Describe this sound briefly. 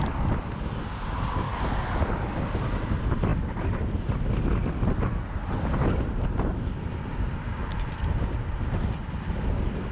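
Wind rushing steadily over the microphone of a camera on a moving bicycle, with road traffic passing alongside.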